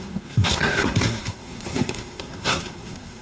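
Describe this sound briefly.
A hand patting and shifting a mesh netting bag of wooden spoons on a wooden desk: faint, scattered rustles and small taps.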